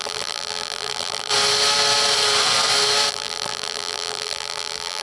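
Cordless drill running at a steady speed, boring a small pilot hole into Baltic birch plywood with a twist bit. The motor whine holds one pitch, then drops slightly and stops shortly before the end.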